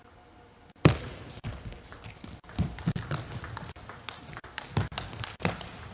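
Table tennis ball in a rally: a sudden loud knock about a second in, then a run of sharp, irregularly spaced clicks of the ball striking the bats and the table.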